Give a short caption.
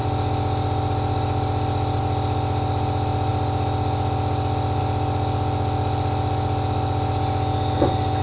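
Home nebulizer ('aerosol' machine) running steadily: a constant mechanical hum with a band of hiss on top.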